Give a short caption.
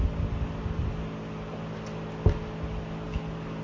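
A steady low hum runs throughout.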